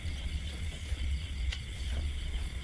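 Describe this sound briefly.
Steady high-pitched chirring of night insects, over a low rumble, with a few faint clicks.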